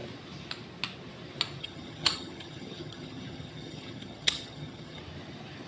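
Sharp metal clicks and clinks, about six in all, as parts of a stripped-down pistol are handled and wiped with a rag; the two loudest come a little over two seconds in and near the middle. A steady low hiss runs underneath.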